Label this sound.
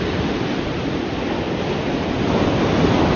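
ocean waves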